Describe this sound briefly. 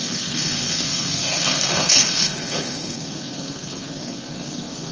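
Broken wheat frying in ghee in a stainless steel pan, with a steady faint sizzle and a couple of single knocks.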